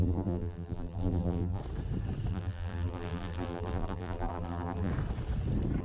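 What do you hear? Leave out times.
Wind buffeting the microphone as a mountain bike is ridden, a heavy steady rumble with scattered clicks and rattles from the bike on rough ground.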